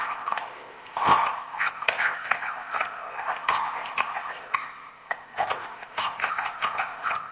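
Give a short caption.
Giant panda chewing a fresh bamboo shoot: continuous wet crunching and munching.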